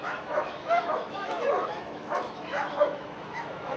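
Police German Shepherd dogs barking repeatedly in short, irregular barks, mixed with people's voices.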